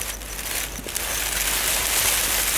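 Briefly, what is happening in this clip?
Rustling of leaves and twigs as a leopard works through dense tangled brush, swelling and fading in waves, over a faint steady insect trill with a few short bird chirps.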